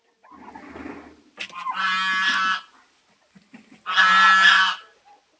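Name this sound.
goose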